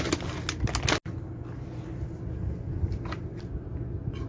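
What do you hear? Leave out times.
Ground beef sizzling steadily in a cast iron skillet.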